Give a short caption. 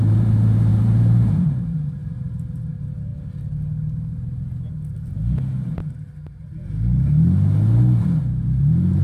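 Jeep Wrangler engine revving up and falling back in repeated swells as it climbs a rock ledge off-road.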